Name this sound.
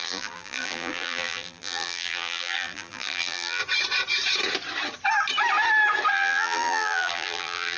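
rooster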